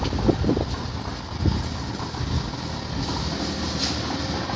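Steady low rumble of traffic, with a few knocks in the first two seconds. About three seconds in, the hiss of a compressed-air blow gun joins it as a mechanic blows a small motorbike part clean.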